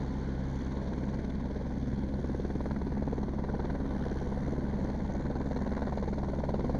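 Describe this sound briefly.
Helicopter running on the ground with its rotor turning.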